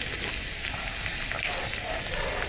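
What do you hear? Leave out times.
Snake gourd finger chips deep-frying in sesame oil in a miniature clay pot: a steady faint sizzle with many small crackling pops and a few light taps of a small spoon.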